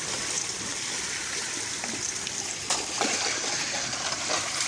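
Water rushing steadily, with a few brief splashes about three seconds in as a catfish is grabbed by hand in shallow water.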